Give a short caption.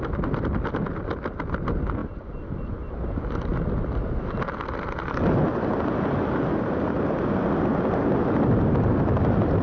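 Wind rushing and buffeting against the camera microphone during a parachute descent.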